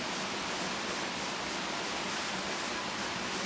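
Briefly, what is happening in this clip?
Steady rush of flowing water, an even hiss and roar with no breaks.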